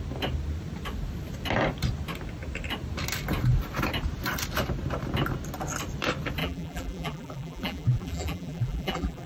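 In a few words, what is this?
ticking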